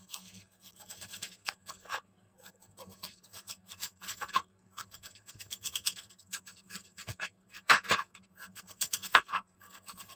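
Kitchen knife shaving the rind off a wedge of pumpkin (kalabasa) on a plastic cutting board: a run of irregular rasping scrapes, the loudest strokes about two-thirds of the way through.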